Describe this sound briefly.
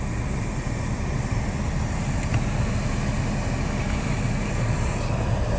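2011 Suzuki SX4's 2.0-litre four-cylinder engine idling with the A/C switched on, heard from inside the car: a steady low rumble.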